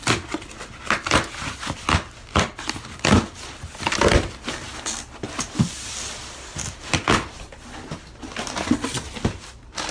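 Packing paper and wrapping crinkling and rustling in irregular sharp crackles as a cardboard shipping box is unpacked by hand, dying away about ten seconds in.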